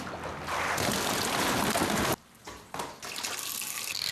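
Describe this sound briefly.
Water trickling and dripping, with scattered small splashes and clicks; the sound changes abruptly a couple of times.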